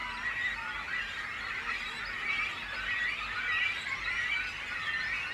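Great cormorant chicks calling at the nest: a continuous chatter of high, wavering calls from several birds at once, overlapping one another over a low rumble.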